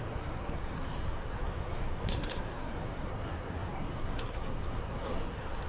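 Knife cutting meat off a duck carcass on a plastic cutting board: a few short clicks of the blade against bone and board, in small clusters, over a steady low kitchen hum.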